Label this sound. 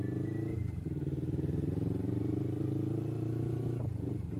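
motorcycle engine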